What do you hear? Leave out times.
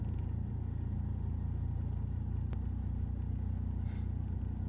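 Tuktuk's small engine running steadily under way, heard from the driver's seat along with road noise.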